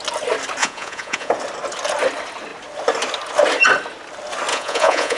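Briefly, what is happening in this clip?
A cloth rag rubs up and down the chrome fork stanchion of a Yamaha YBR125 in several short rustling strokes, wiping the leg clean around a freshly reseated fork seal. Scattered knocks and clicks come from handling the front end of the bike.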